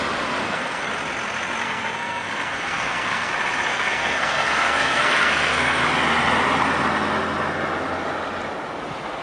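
Vehicle engine running with tyre and road noise on a snow-covered street, growing louder about halfway through and easing off near the end.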